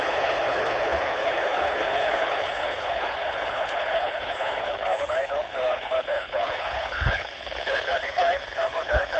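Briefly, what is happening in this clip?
AO-91 FM satellite downlink heard through a Yaesu FT-470 handheld's speaker: radio hiss with fragments of stations' voices, breaking up and fluttering as the signal fades in and out.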